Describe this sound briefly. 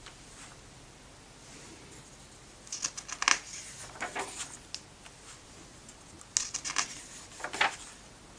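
Pages of a printed comic book being turned one at a time.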